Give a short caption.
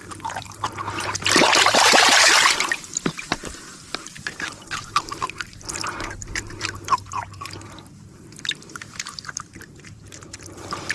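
Water sloshing, trickling and splashing as a cleaned trout is rinsed by hand in shallow lake water.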